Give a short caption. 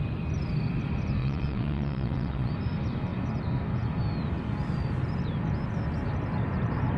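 Low, steady rumble of a jet airliner taking off in the distance.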